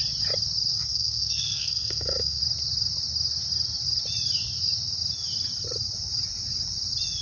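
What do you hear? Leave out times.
Steady high chirring of insects in a rural evening, with a few faint scattered bird chirps over a low rumble.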